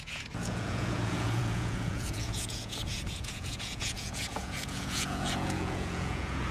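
Rasping, scraping strokes of a knife working through a large catla carp on a wooden chopping board. Over them is the steady low hum of a motor vehicle engine, which comes in suddenly about half a second in.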